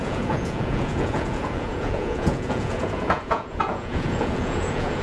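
Running noise heard inside a moving electric multiple unit passenger train: a steady rumble of wheels on rails, with a few sharp wheel clicks scattered through it.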